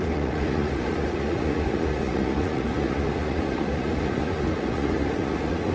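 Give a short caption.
Gas forge burner running with a steady rushing noise while a sword blade heats for hardening, with a few faint metallic clicks.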